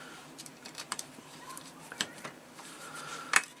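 Small plastic model-kit parts and a precision screwdriver being handled: a scatter of light clicks and taps as the battery-compartment block is fitted against a bulkhead wall, the sharpest click shortly before the end.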